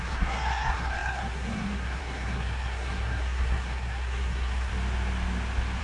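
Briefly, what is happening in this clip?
Steady low electrical hum and hiss on the recording.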